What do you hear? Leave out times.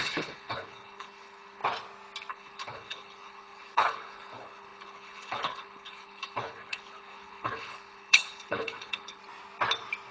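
Repeated metal-on-metal hammer blows on the clamp coupling of a steel concrete delivery pipe, knocking it loose to take the pipeline apart.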